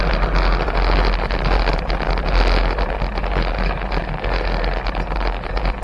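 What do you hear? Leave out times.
Wind buffeting the microphone of a camera riding along on a moving bicycle, a steady low rumble mixed with road and traffic noise.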